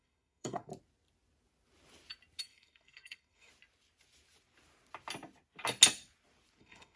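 Metal clinks and knocks of a winch hook being handled and clipped onto a Badlands Apex 12000 winch: a couple of knocks about half a second in, light ticks after, and the loudest cluster of clanks near the end.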